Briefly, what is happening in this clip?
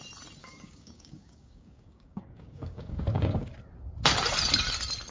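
Glass bottles shattering in a series of crashes.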